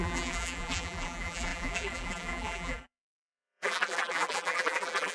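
Diesel engine of an XCMG truck crane running steadily under a noisy wash. It cuts off abruptly about three seconds in. After a brief silence a rough, crackly noise takes over.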